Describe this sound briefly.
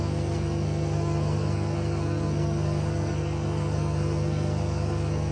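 An engine running at a constant speed, a loud, even drone that holds the same pitch and level throughout.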